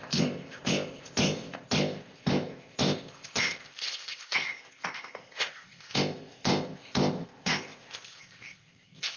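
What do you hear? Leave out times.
Hammer driving a hand chisel into a plastered brick wall, breaking it open.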